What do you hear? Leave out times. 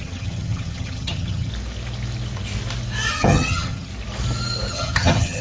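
Ackee and saltfish simmering in a frying pan: a quiet, steady bubbling over a low, evenly pulsing hum.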